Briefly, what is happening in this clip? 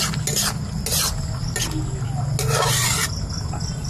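Metal spatula stirring and scraping around a steel kadai of simmering taro and fish curry, with irregular light clinks against the pan.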